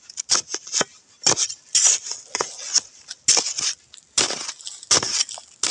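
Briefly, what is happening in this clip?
A metal digging blade stabbing and scraping into dry, crumbly soil.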